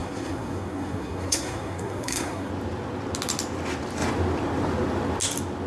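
Shellfish shells being peeled and cracked by hand, giving a handful of sharp, crisp clicks and crackles. There is a quick cluster about halfway through and the loudest snap comes near the end.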